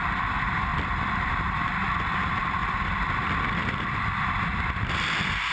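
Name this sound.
wind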